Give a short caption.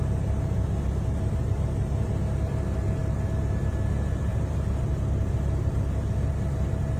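Aircraft engine noise heard from inside the cabin: a steady, unbroken low rumble with a faint hum above it.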